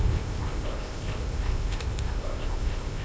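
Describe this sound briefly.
Computer mouse clicks.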